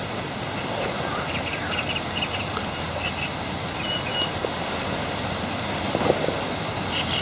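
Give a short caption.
Steady outdoor background hiss with small birds chirping.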